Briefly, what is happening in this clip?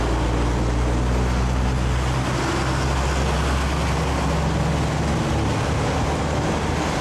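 Steady road traffic: cars and pickups driving past, with a low engine hum rising and falling as they go by.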